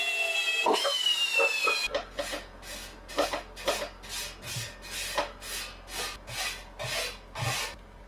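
A die grinder with a red abrasive wheel whines steadily against a steel plate, with a sharp knock about a second in. Then a paintbrush swishes back and forth over a metal tray in quick, even strokes, about two a second, for several seconds.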